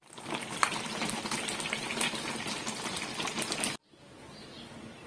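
Thick tomato spaghetti sauce sizzling and bubbling in a wok, with many small pops and spatters. About four seconds in it cuts to a much quieter, even hiss.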